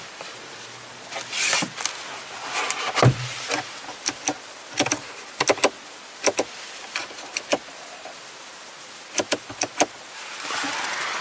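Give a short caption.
Scattered clicks and knocks inside a car cabin.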